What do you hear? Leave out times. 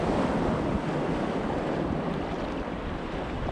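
Small ocean waves washing among shoreline rocks, with wind on the microphone.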